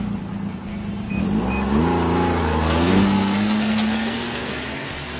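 Snowmobile engine revving as the sled pulls away. The pitch climbs about one and a half seconds in, then holds fairly steady and grows slightly fainter near the end.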